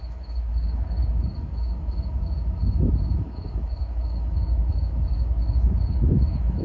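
A steady low rumble with gusty swells, and over it a thin high insect chirp repeating evenly about two to three times a second.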